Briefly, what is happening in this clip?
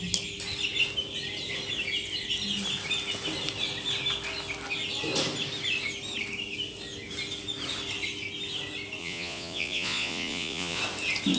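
A flock of young Australorp chickens: constant high-pitched chirping and peeping, with occasional low clucks. A steady low hum runs underneath.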